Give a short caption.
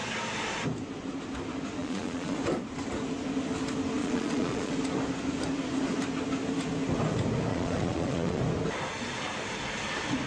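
Rail-mounted log-handling crane working in a sawmill log yard: steady mechanical running and clatter of the machine on its rail track and the log conveyor.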